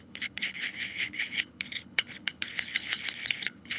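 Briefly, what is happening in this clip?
Metal spoon stirring clear glue and hand soap in a ceramic bowl, scraping against the bowl in quick repeated strokes.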